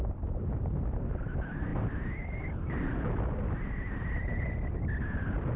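Wind buffeting the microphone of a camera in flight: a loud, steady rushing. A thin whine rises about one and a half seconds in, holds, and fades out near the end.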